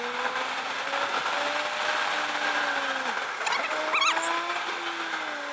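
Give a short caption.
Car engine heard from inside the cabin over steady road and wind noise.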